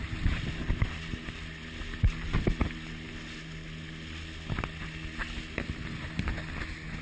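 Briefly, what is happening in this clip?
Small petrol outboard motor on a fishing kayak running steadily at speed, its hum holding an even pitch. Over it comes water rushing and spray slapping against the hull and camera.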